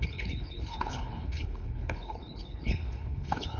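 A tennis rally on a hard court: the ball is struck by rackets and bounces, making sharp pops about every half second to second. Under them runs a steady low rumble, with a few short squeaks.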